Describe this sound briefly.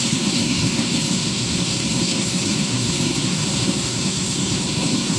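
Oil sizzling steadily as pieces of meat deep-fry in a wok over a hose-fed gas ring burner, with the burner's steady roar underneath.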